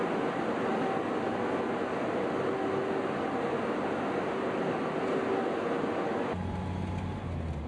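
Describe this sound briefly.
Loud, steady drone and hum of the hydroelectric generating units in an underground power-station machine hall.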